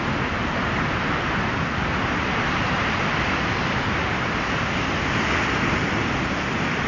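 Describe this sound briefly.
Steady rushing noise of a rough sea and wind, with no distinct engine or other events, swelling a little now and then.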